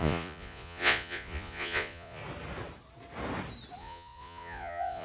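Diamond-plate aluminum dog box being carried and slid onto a pickup truck bed: a rough scraping rush, then sharp metallic knocks about a second and a half and two seconds in. A short whine rises and falls near the end.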